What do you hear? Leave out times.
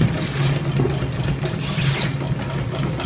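Homemade magnet-motor rig running, its shaft and drum of magnet discs spinning with a steady hum and a fast, even ticking.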